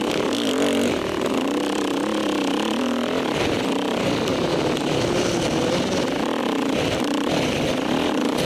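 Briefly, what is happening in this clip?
Off-road motorcycle engine heard from on the bike, revving up and falling back over and over as it is ridden hard over dirt and sand.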